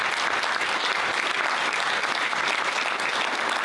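Audience applauding, steady clapping from many hands.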